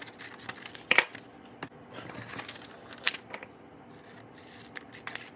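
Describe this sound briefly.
Scissors snipping through a sheet of white paper in a run of short, irregular cuts, with the paper rustling between them.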